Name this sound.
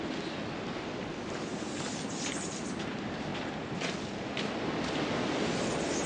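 rooster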